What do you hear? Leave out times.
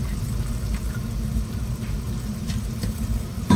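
Chopped onion sizzling faintly in olive oil in a nonstick pan as it is scraped in and stirred with a silicone spatula.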